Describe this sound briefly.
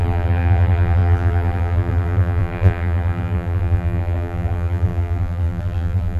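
Delta Airbus A319-114's CFM56 jet engines as it lands.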